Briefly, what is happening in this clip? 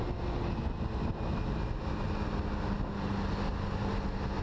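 Steady wind rush on the microphone of a moving Honda Lead scooter, with its small single-cylinder engine running underneath at cruising speed.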